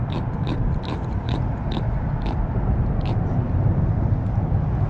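Steady low rumble of wind and water on the microphone beside open sea, with a run of sharp, irregular clicks, about two a second, that stop after about three seconds.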